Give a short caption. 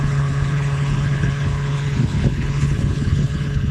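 Joyance JT10L-606QC agricultural sprayer-fogger drone flying a fogging pass.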